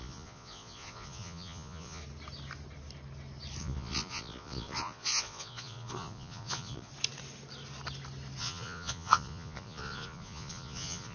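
Screen spline roller pressing rubber spline and fiberglass mesh into a window screen frame's groove: scattered clicks and scrapes with a few short squeaks, over a steady low hum.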